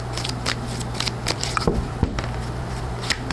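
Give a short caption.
A tarot deck being shuffled by hand.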